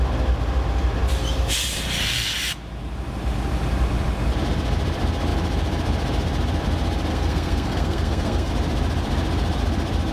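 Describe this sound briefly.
Norfolk Southern freight train's GE ES44DC and AC44C6M diesel locomotives rolling past close by: a steady, heavy engine rumble with wheel and rail noise.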